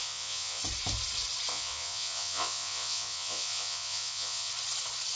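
Thick Kansas City strip steak searing in a frying pan, a steady sizzle with light crackles. A low knock comes about a second in.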